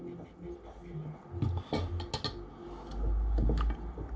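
Small metal airsoft gun parts and a screwdriver being handled on a rubber work mat: scattered sharp clicks and light knocks, several in quick succession about two seconds in, with a low rumble for about a second past the middle.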